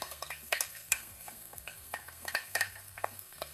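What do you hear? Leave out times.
A spoon scraping and knocking ground masala out of a plastic mixer-grinder jar into a pan, with many irregular sharp clicks and scrapes, over a faint sizzle of onions and tomatoes frying in oil.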